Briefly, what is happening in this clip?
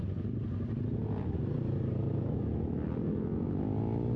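Motorcycle engine running on the road, its pitch rising and falling as the rider accelerates and eases off.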